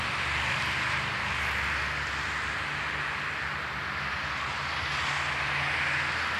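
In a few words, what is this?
traffic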